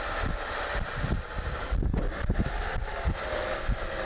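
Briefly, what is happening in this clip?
Lada 4x4 (Niva) engine pulling under load as the car crawls across a diagonal of humps with its AVT self-locking rear differential.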